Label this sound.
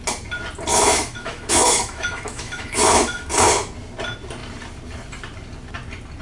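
slurping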